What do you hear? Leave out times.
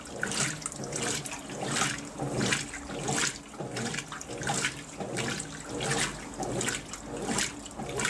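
Consul CWL16AB 16 kg top-load washing machine agitating its load in water during the wash: steady, rhythmic swishing and sloshing, one stroke after another.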